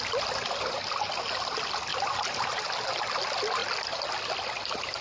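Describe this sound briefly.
Shallow, clear river running steadily over rocks and pebbles.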